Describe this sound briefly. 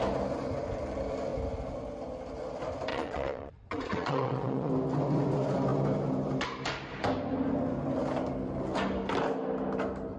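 Skateboard wheels rolling over a rough concrete tunnel floor, a steady rumble.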